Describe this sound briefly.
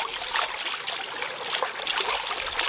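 Shallow rocky stream flowing and trickling, with repeated splashing and sloshing as hands wash pig intestines in water in a metal wok.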